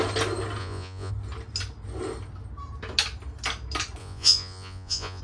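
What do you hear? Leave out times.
Scattered sharp metallic clinks and knocks as a floor jack and a pickup's steel rear bumper assembly are worked by hand, over a steady low hum.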